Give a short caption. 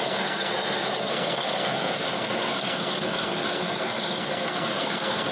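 Metalworking factory machinery running steadily and loudly, with a continuous metallic clatter and rattle over the drone.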